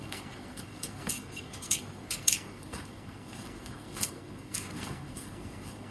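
Scattered light clinks and clicks of small hard objects, irregular and sharp, loudest about one and a half to two seconds in.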